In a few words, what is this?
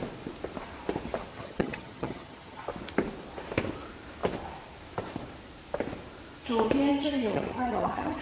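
footsteps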